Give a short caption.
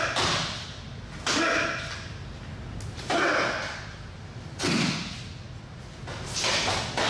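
Sharp slaps and thuds of open-hand and fist strikes landing on a training partner during a kenpo striking combination. About a dozen hits come at an uneven pace, some in quick pairs, each echoing briefly in the hall.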